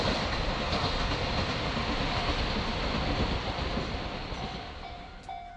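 Train running on the rails with a steady rumble. It fades over the last couple of seconds, then cuts off abruptly to silence shortly before the end.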